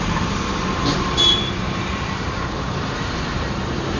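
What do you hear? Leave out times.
Steady roadside traffic noise from passing vehicles.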